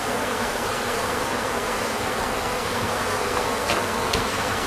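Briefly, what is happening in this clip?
Steady hum of a calm honey bee colony in an open hive.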